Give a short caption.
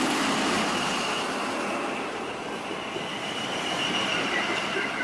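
NSW TrainLink XPT approaching and passing.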